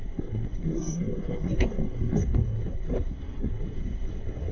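Steady low rumble of a moving coach's engine and tyres heard in the driver's cab, with irregular sharp taps of hail and rain striking the bus.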